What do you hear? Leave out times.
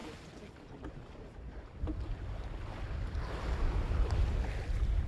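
Sea water rushing and splashing along a sailing schooner's hull as it runs through chop, with wind buffeting the microphone.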